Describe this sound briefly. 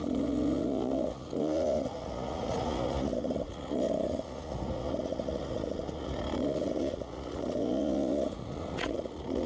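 A 2019 Beta Xtrainer two-stroke dirt bike engine being ridden on a trail, heard close up from the bike.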